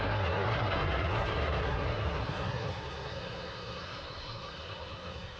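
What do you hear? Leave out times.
Boeing 737 jet engines running hard on the runway after landing.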